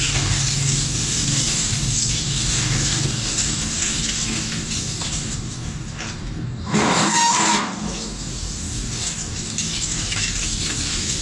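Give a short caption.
Water spraying from a garden hose onto a tiled floor and wall, a steady hiss and splatter.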